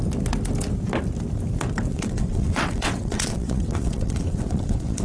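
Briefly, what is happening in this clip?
Wood logs burning in a fireplace: a steady low rumble of flames with irregular sharp crackles and pops, about a dozen of them.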